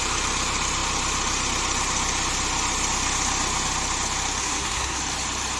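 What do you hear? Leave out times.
Massey Ferguson 375 tractor's diesel engine running steadily under load, driving the tubewell pump to lift water.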